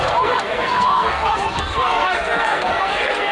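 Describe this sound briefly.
Crowd of spectators in the stands shouting and cheering during a track race, many voices overlapping.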